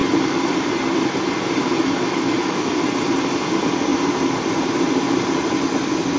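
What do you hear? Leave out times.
Glass electric kettle heating water toward a rolling boil.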